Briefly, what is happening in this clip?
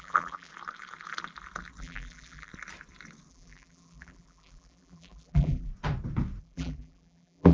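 Coffee poured from a stainless steel stovetop percolator into a ceramic mug.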